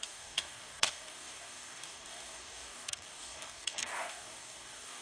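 Scattered light clicks and taps from jumper wires being handled and pushed onto an Arduino's header pins, irregularly spaced, the sharpest about a second in, with a brief rustle around four seconds.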